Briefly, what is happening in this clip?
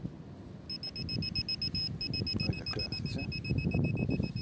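Metal detector beeping on a target just under the leaf litter: two short beeps.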